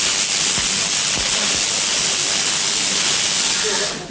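Spark-gap transmitter driving a 250,000-volt high-frequency step-up transformer (Tesla coil): the sparks discharging from its top electrode into a hand-held fluorescent tube make a steady hiss, which cuts off at the very end when the set is switched off.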